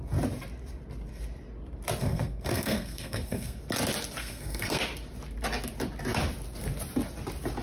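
Scissors blade slitting packing tape on a cardboard box: about half a dozen short, sharp scraping rips, with the cardboard flaps pulled open near the end.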